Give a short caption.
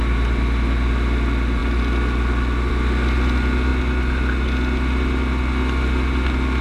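Kolb Firestar II ultralight's engine and propeller running steadily at an unchanging power setting, with a constant low drone and air rushing past the open cockpit.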